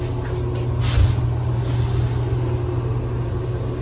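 A steady low mechanical hum with a faint higher tone above it, and a single knock about a second in.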